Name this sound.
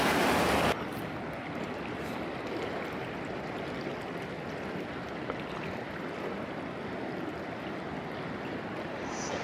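river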